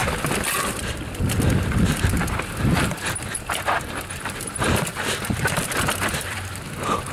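Raleigh Tekoa 29er hardtail mountain bike clattering down a rocky trail: a dense, irregular run of knocks and rattles as the tyres hit the rocks, with low thumps and rolling tyre noise.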